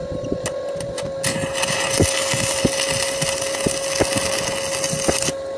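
Stick (arc) welder at 120 amps: the electrode strikes an arc about a second in and burns with a steady crackling hiss and a few sharp pops for about four seconds, then breaks off abruptly as the bead on the steel frame corner is finished. A steady hum runs underneath.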